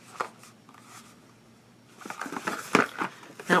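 Cardboard product boxes handled and set down: a couple of light taps and knocks, then rustling and shuffling, with a voice starting near the end.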